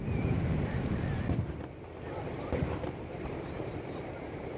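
Aerial fireworks shells bursting overhead: a few sharp bangs, the clearest about one and a half seconds in and again near three seconds, over a continuous low rumble.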